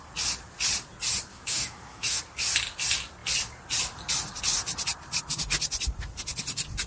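Aerosol spray paint can spraying in short hissing puffs, about two a second, turning to quicker, shorter puffs from about four and a half seconds in.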